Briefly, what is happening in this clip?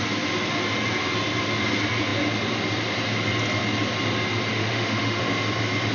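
H0-scale model trains running on a large layout.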